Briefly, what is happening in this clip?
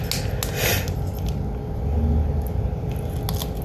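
Crinkling and rustling of a plastic single-serve peanut butter packet being torn open and squeezed.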